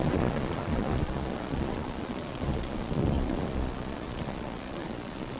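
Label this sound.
rain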